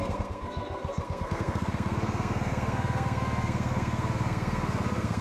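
Motorcycle engine running as the bike rolls along, with an even, rhythmic thump. About one and a half seconds in it picks up to a faster, louder beat as the rider opens the throttle.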